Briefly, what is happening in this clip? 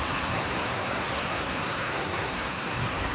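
Steady rain falling on leaves and ground, with a few brief low thumps.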